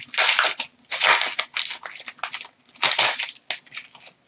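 Silver foil wrapper of a hockey card pack crinkling and tearing as it is peeled open by hand, in a string of short crackly bursts.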